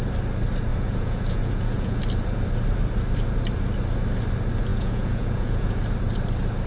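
Steady low rumble of a parked car running, heard inside the cabin, with a few faint mouth clicks from chewing a sticky fruit jerky.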